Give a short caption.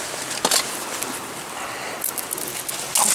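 Small clicks and crackles as the shell is peeled off a live peeler crab by hand.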